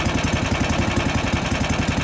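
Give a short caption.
Engine of an Uragan motorized ice tug (motobuksirovshchik) running under way across snow-covered ice, a fast, even firing beat.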